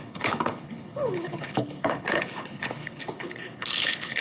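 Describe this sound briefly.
Pay Day board game pieces being packed away: cards, dice and plastic pawns tapped and set into the cardboard box in a string of light clicks and knocks.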